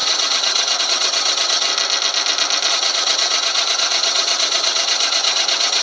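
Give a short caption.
Clicks and knocks of the oil-film strength tester being set up.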